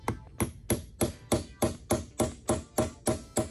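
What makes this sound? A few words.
hammer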